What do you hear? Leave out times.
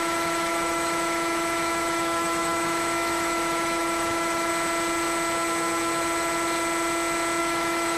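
Steady hum of a Skywalker FPV plane's electric motor and propeller at constant cruise throttle, several fixed tones over a heavy hiss, as picked up on board and sent down the analog video link.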